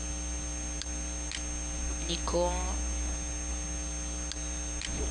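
Steady electrical mains hum on the microphone, with computer mouse clicks in two quick pairs, about a second in and again near the end.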